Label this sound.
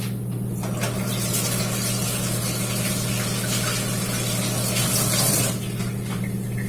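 water tap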